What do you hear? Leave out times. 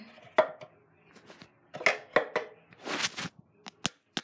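Handling noise from a phone being picked up, moved and propped up: irregular knocks, clicks and rubbing.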